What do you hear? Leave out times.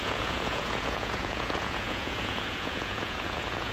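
Heavy rain falling steadily on hard surfaces, a dense even hiss of many drops.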